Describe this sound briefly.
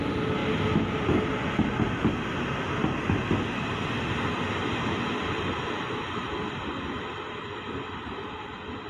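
Two Taiwan Railways electric locomotives, E1000-series push-pull power car E1011 coupled to E200-series locomotive E219, passing slowly at close range. Their running noise swells as they come alongside and fades as they move away.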